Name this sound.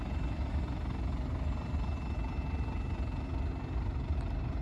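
truck engine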